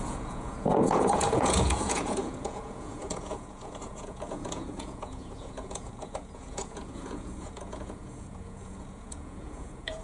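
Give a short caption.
Handling noise from a plastic 1/16 scale RC truck being picked up and moved about on a workbench.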